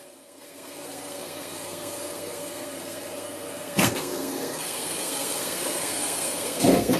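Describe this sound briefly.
Vacuum cleaner running with a steady motor whine, its floor nozzle pressed onto a cardboard box of latex gloves.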